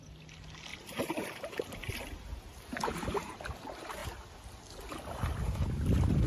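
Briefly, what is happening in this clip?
Kayak paddle strokes dipping and splashing on a shallow river, with water dripping off the blades.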